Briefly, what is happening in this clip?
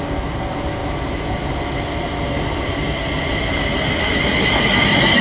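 London Midland Class 350 Desiro electric multiple unit running into the platform and slowing, its traction motors giving a whine that slowly falls in pitch over the rumble of wheels on rail.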